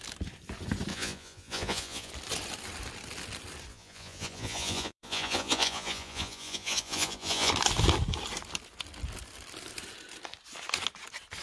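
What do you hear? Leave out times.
Paper crinkling and rustling as it is handled and pulled about inside a leather bag, in irregular spells.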